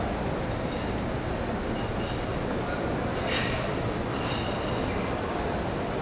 Sao Paulo, Mercado Municipal, restaurants upstairs